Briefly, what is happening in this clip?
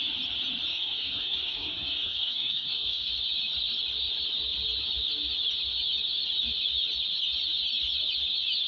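Thousands of day-old broiler chicks peeping together in their delivery crates: a dense, steady, high-pitched chorus.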